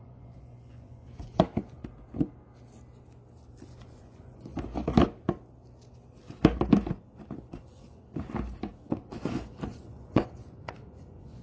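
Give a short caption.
Handling noise: irregular knocks, scrapes and rustles as things are touched and moved at close range, over a steady low hum.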